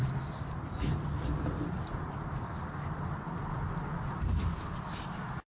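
Hands working a fuel line and its metal fittings at a fuel pressure regulator, making light clicks and knocks with one dull thump about four and a half seconds in.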